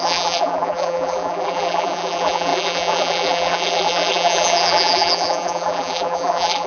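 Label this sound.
blowpipe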